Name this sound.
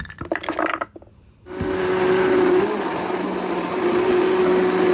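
blender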